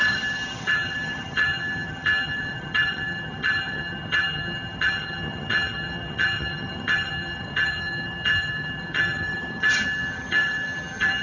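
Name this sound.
locomotive bell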